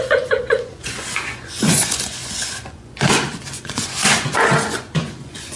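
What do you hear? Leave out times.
Styrofoam pieces being struck and broken with hand chops: sharp cracks and snaps.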